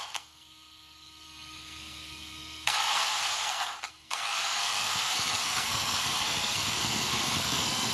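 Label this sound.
RC car motor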